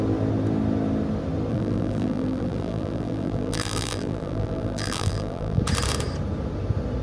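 Cutting torch working on the rusty steel framing of a bus wheel arch, hissing in three short bursts about a second apart, over a steady low hum.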